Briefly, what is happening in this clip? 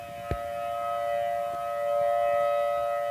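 Federal Signal Thunderbolt 1000T outdoor warning siren sounding its dual tone, two steady notes together.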